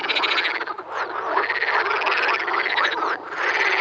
crazy frogs at concert, little pond behind the dike
Germany, 23 May 2010